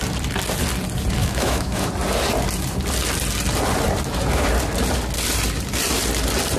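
Plastic wrapping crinkling and a cardboard box rustling as plastic-wrapped microphone-stand parts are slid out of the box by hand, in irregular faint rustles with a louder patch about five and a half seconds in.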